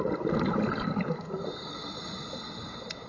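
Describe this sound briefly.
Scuba diver breathing through a regulator, heard underwater: a short hissing inhale.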